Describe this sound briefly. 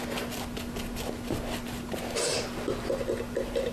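A paintbrush brushing and dabbing liquid Varathane sealer onto a fabric hat, soft short strokes and ticks.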